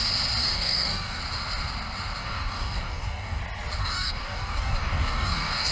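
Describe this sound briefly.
Steady rush of air on the microphone in a fast glide under a Nevures Rafale 13 wing with the trims fully released, with low buffeting throughout.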